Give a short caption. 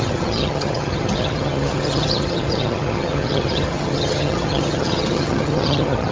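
Birds chirping over a steady low hum.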